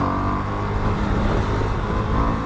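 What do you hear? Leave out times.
A superbike engine running at riding speed over a steady low rumble.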